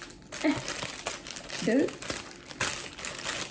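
Plastic heat-pad packets crinkling as they are handled and shuffled in the hands, in several short rustles.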